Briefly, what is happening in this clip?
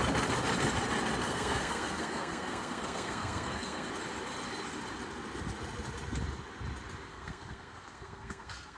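A 1925 Krauss-built Liliput miniature steam locomotive (381 mm gauge) and its open coaches running past.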